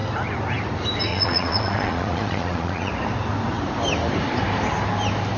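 Several small birds chirping and calling in short downward-sliding notes, one giving a thin held whistle about half a second in, over a steady low background hum.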